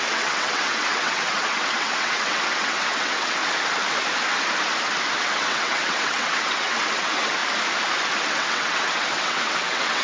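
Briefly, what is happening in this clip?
Mountain stream rushing steadily over boulders in small white-water cascades.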